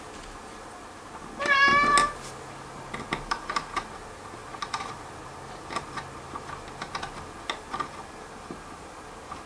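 A Maine Coon cat meows once, a short call about one and a half seconds in. Around it come faint, irregular clicks and ticks of a hex key turning small screws into a DJI Phantom 3 drone's arm.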